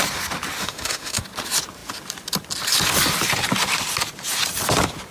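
Paper pages of an instruction manual being turned by hand: a series of paper rustles and light handling noises.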